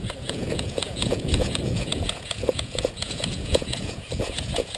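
Footsteps of a person running across grass, a quick uneven patter of footfalls with gear knocking along, over a low rumble of movement at the camera.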